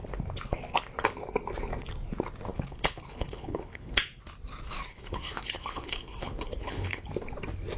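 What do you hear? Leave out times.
Close-miked eating of strawberry desserts such as an ice-cream bar and fresh strawberries: biting and chewing, with many sharp clicks and wet mouth sounds that come thicker in a few stretches.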